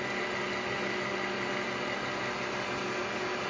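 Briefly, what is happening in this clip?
Electric stand mixer running fast with its wire whisk beating a sponge-cake egg batter: a steady motor whine.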